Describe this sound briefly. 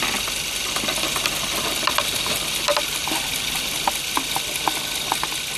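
Several mechanical folding travel alarm clocks ticking together, a dense, faint patter of overlapping ticks.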